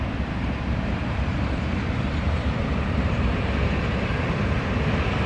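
Freight train of loaded open coal wagons rolling slowly past behind a Škoda E182 electric locomotive: a steady noise of wheels on rail that grows slightly louder.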